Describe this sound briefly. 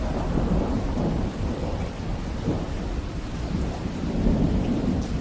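A low rumbling noise with no clear pitch that swells and eases.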